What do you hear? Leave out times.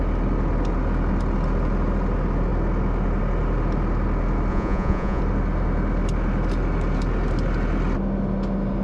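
Flatbed tow truck's engine running steadily.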